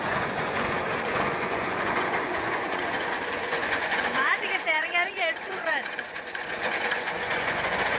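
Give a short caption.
Tractor engine running as it works a sorghum field with a rear-mounted cutter.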